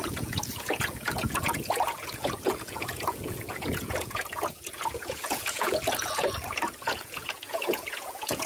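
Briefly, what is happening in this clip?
Water lapping against a small wooden canoe's hull with wind on the microphone, broken by many irregular small knocks and clicks as a fisherman handles a hand line in the boat.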